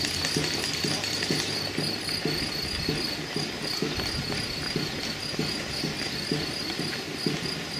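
Footfalls of many runners on an asphalt path, an uneven stream of soft steps several a second, with a steady, high, pulsing chirp of crickets behind them.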